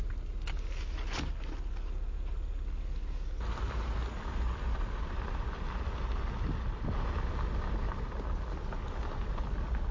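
Wind rumbling on the microphone over a running Jeep Wrangler engine, with one sharp click about one and a half seconds in. About four seconds in, the sound turns to a louder, steadier hiss and rumble.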